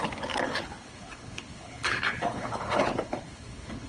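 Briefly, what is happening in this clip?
Cardboard packaging being handled and opened: scattered taps, scrapes and rustles as a box is unfolded and the stock AMD CPU cooler is lifted out of it.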